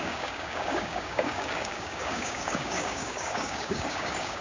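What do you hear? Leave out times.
Shallow river water running over a flooded crossing.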